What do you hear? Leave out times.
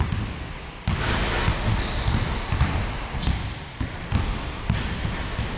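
Basketballs dribbled on a wooden gym floor: a continuous run of overlapping, irregular bounces, with short high squeaks of sneakers on the boards.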